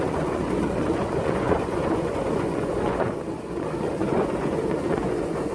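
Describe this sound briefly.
Amphibious Duck tour vehicle driving on land.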